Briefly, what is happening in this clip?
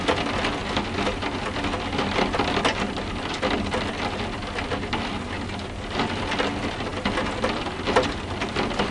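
Soft, steady rain falling, an even wash of many small drop taps with no breaks.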